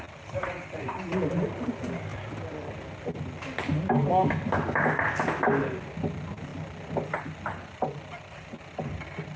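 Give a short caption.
Table tennis rally: the ball clicking off the bats and bouncing on the table in quick sharp ticks.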